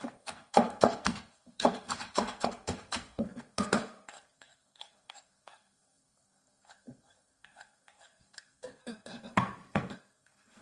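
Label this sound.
mortar and pestle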